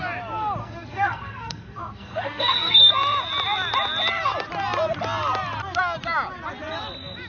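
Many voices shouting and calling over each other during a football play, with a steady high tone about two and a half seconds in that lasts under two seconds and returns near the end.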